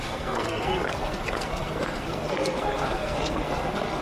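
A squad of soldiers marching in step on concrete, their boots striking together about twice a second, with voices in the background.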